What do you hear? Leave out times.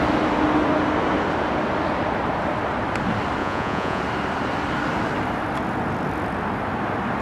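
Distant city traffic noise heard across the river: a steady roar that swells and eases several times, with no sharp events.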